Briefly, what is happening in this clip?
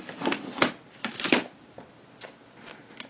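Plastic pens and markers clicking and clattering as they are handled and dropped into a box: a string of separate sharp clicks and short rattles.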